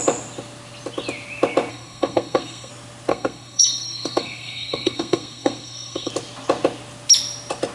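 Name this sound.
woodpecker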